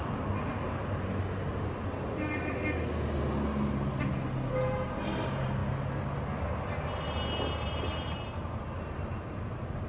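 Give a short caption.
Street traffic heard from inside a moving car: a steady road rumble, with car horns sounding now and then.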